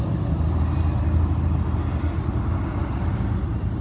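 Steady low rumble of road traffic, with no single event standing out.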